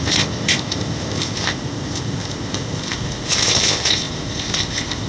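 Zebra doves moving about in a wire cage: a few light taps and scrapes, then a short flurry of clicks and rustling about three seconds in, over a faint steady low hum.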